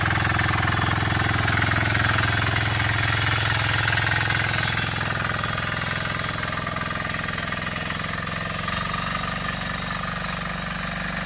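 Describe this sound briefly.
Trâu Vàng mini tiller's single-cylinder 173F diesel engine running under load while its rotor churns wet paddy mud.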